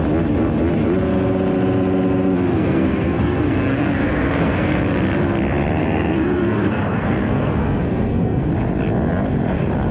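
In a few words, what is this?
dirt bike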